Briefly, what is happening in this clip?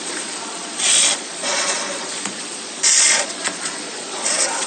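Felt-tip marker drawing lines on paper.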